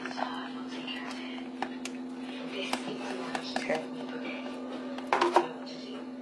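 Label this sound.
food preparation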